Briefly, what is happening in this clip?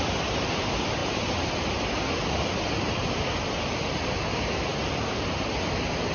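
Fast-flowing creek rushing over rocky riffles: a steady, even rush of water.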